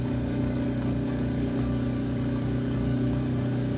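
Small outboard motor driving a skiff along at a steady speed: a constant, even engine hum with the hiss of water rushing past the hull.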